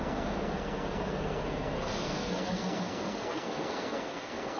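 Keihan 2200-series electric train moving through the station. A steady, pulsing low mechanical hum cuts off about two seconds in and gives way to an even hiss and the running noise of the cars.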